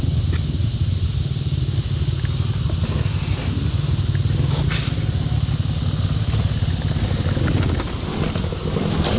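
Dirt bike engine running steadily while riding an enduro trail, easing off a little near the end.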